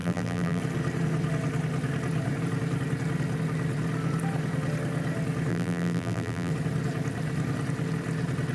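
Yamaha 8 hp outboard motor running steadily at an even speed, heard close up from aboard the boat it drives.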